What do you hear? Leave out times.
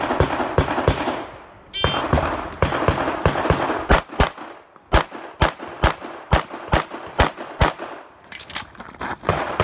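Rapid pistol fire on a USPSA practical shooting stage: fast strings of shots with brief pauses between positions.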